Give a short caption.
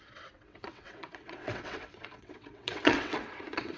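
Unboxing handling noises.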